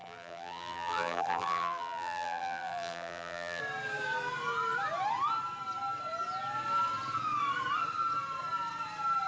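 Several police vehicle sirens wailing at once, their pitches sliding up and down and crossing one another. From about five seconds in, one siren holds a single steady tone while the others keep wailing.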